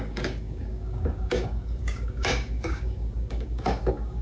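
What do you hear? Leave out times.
A metal ladle clinking and knocking against the inside of a large glass jar as a fruit drink is stirred, in irregular clinks.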